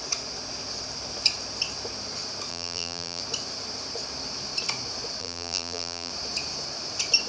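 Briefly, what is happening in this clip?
Marker pen squeaking and ticking in short strokes on a whiteboard while writing, over a steady hiss.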